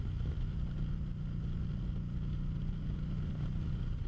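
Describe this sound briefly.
2013 Harley-Davidson V-Rod Muscle's liquid-cooled V-twin engine running steadily at road speed, heard from the saddle.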